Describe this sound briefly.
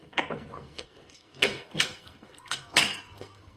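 A bunch of keys jangling and clicking in a door lock as the door is unlocked: a series of separate sharp clicks and rattles.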